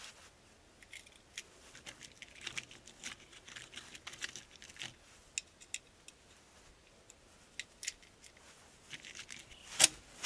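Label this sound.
rifle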